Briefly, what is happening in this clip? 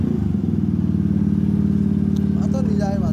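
2013 Yamaha Cygnus-X SR scooter's single-cylinder four-stroke engine idling steadily through a Realize Racing aftermarket muffler, with voices now and then in the background.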